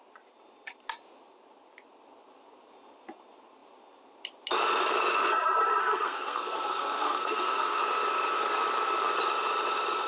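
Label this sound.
coffee grinder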